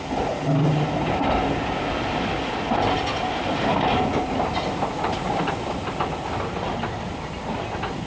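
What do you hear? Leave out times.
Railway carriage running on the line, heard from on board: a steady rumble with knocks and clanks from the wheels and couplings.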